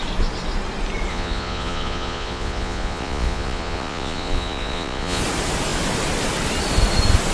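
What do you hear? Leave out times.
Steady wind and sea-surf noise on an open beach, with a few faint, short high whistles.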